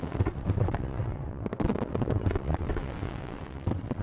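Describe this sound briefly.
Fireworks display: a steady barrage of bangs and crackling bursts over a low rumble.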